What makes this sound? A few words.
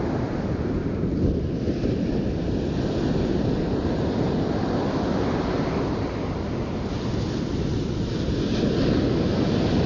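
ocean waves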